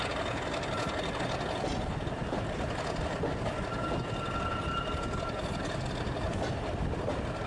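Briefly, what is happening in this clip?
Class 50 diesel locomotive 50035 Ark Royal hauling a train of coaches, heard from an open coach window. Its English Electric V16 engine and the wheels on the rails make a steady heavy rumble. Short high wheel squeals come several times as the train rounds the curve.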